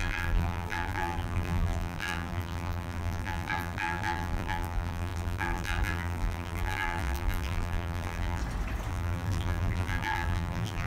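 Water dripping after a hail shower: single drops falling at irregular intervals, roughly one a second, each a short plink, over a faint steady low rumble.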